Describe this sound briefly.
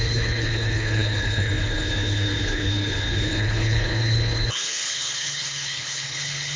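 Upturned handheld belt sander running steadily while a rusty axe head is ground against its belt, the motor's pitch wavering slightly under the load.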